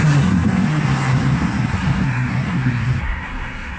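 Car engine running loudly at steady revs, its pitch stepping up slightly about half a second in. It cuts off abruptly about three seconds in, leaving quieter street noise.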